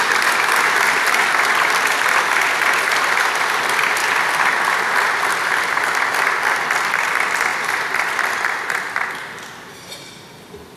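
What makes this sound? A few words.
applause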